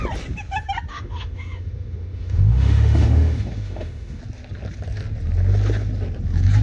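Toyota Land Cruiser FZJ80's 4.5-litre straight-six engine pulling in low gear, revving up in three surges of throttle as the truck is bumped up rock ledges.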